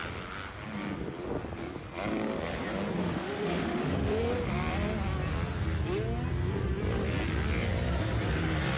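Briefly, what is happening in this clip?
Several motocross dirt bikes' engines revving as they ride round the track, the pitch rising and falling with the throttle as the bikes go through corners and over jumps.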